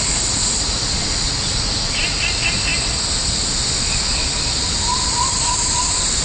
Taomi Ln., Puli Township - In the morning
In the morning, Bird calls, Cicadas cry, Frogs chirping
Puli Township, 桃米巷11-3號, 11 August 2015, ~05:00